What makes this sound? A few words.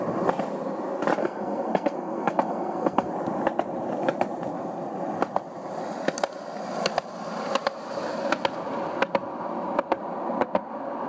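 skateboard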